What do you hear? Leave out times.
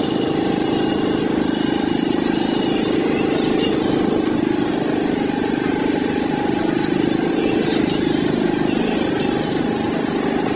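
Steady mechanical drone with a faint steady hum above it.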